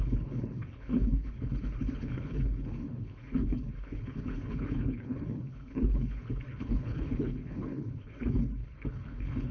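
Sculling shell moving through the water under oars: water rushing along the hull with wind buffeting the microphone, the level swelling and easing every second or two.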